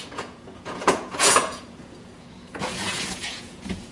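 Tool-handling noises on a workbench: a few short rustles and clatters as a tool is fetched from under the bench and laid on a cardboard template. The loudest is about one and a half seconds in, and there is a light knock near the end.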